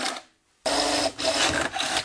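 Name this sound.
power drill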